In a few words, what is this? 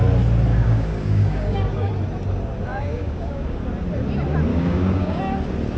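traffic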